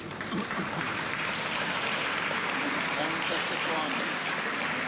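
Crowd of spectators applauding, starting suddenly and going on steadily, with voices calling out among the clapping.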